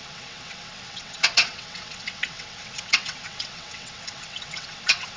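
Dial thermometer clicking against the side of a metal pot of liquid lotion, as the lotion's temperature is checked. A few sharp clicks over a steady hiss: a loud pair about one and a half seconds in, another after three seconds and one near the end, with lighter ticks between.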